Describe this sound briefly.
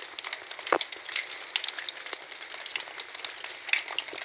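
Thaw water dripping and splashing onto ice and wet pavement, a dense, irregular patter of drops.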